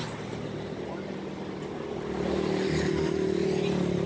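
A motor vehicle's engine running steadily, getting louder about two and a half seconds in as it draws near.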